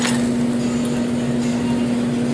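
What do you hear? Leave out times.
Cutlery clinking and scraping against a plate a few times, over a steady hum.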